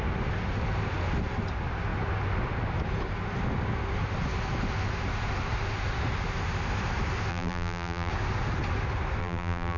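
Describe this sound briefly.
Steady rush of wind over a bicycle-mounted camera's microphone at racing speed, with tyre and road rumble underneath.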